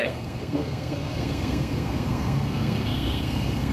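Steady low rumble of road traffic going past, slowly growing a little louder, after the last word of speech at the very start.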